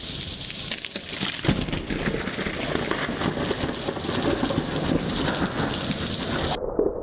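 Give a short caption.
Heavy rain falling.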